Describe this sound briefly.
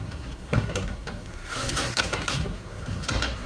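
Hands handling and tearing apart a large cooked seafood piece on a stainless steel tray: scattered knocks and soft squishy tearing.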